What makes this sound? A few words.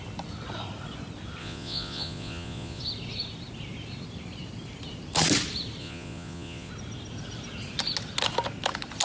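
airsoft rifle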